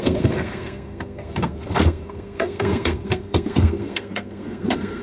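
Knocks, bumps and scrapes of handling on a workbench as objects are shifted and a bench-top oscilloscope is turned round, about a dozen irregular clatters with the loudest about two seconds in.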